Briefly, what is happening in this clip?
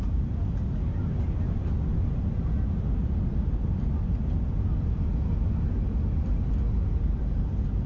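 Steady cabin noise inside an Airbus A319 airliner in flight: the deep, even rumble of the jet engines and rushing air heard from a window seat.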